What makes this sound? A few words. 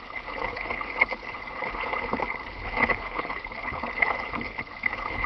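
kayak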